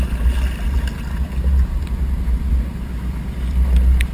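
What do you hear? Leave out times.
Steady low rumble of wind and water against an inflatable boat's hull, with scattered knocks and water splashes as a gaffed fish is worked alongside.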